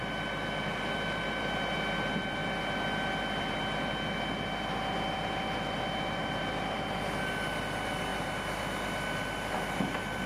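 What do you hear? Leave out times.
Ford L9000 dump truck's diesel engine running steadily, with a steady high whine from the hydraulics while the dump body is lowered.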